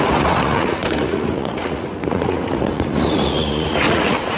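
Firecrackers going off: a steady rushing hiss, broken by sharp bangs about a second in, at three seconds, and twice near the end. A faint falling whistle sounds in the last second or so.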